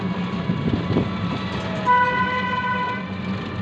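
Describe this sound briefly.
Steady running hum and knocking rattles of a passenger rickshaw moving along a street.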